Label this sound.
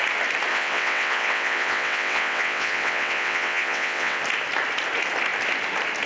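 audience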